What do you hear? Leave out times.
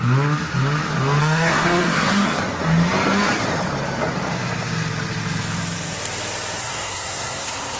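Small amphibious ATV engines.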